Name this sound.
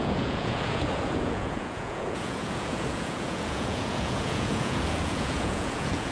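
river rapids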